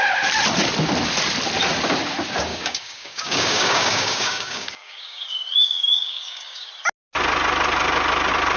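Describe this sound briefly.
Tractor engine sound running steadily, laid over footage of toy vehicles that have no engines.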